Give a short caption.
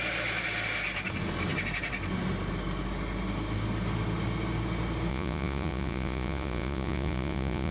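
Helicopter engine and main rotor running steadily on the ground, heard from inside the cabin.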